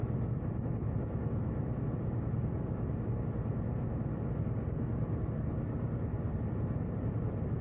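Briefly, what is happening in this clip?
A ship's engine drones steadily while the vessel is under way. A constant low hum sits under an even rush of wind and water noise.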